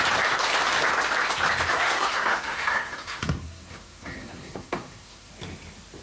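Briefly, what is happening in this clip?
Audience applauding.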